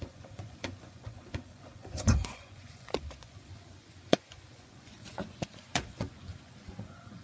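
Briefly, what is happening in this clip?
Scattered knocks, clicks and rattles of hands and the camera moving about among the hoses under a kitchen sink.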